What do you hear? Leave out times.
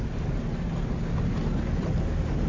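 A vehicle engine running steadily under load, heard from inside the cab as it drives over a rough, wet forest track, with a low, even drone and occasional short knocks and rattles.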